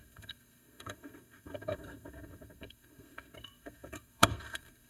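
Handheld center punch firing against an iPhone 12's glass back with one sharp, loud snap about four seconds in, cracking the thick glass around the camera lenses so it can be picked out. Before it come light ticks and scrapes as the tool tip is placed on the broken glass.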